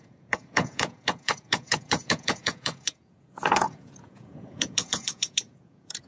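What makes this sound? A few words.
angle grinder motor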